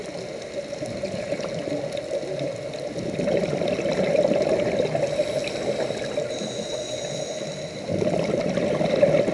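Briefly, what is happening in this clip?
Scuba diver's regulator breathing underwater.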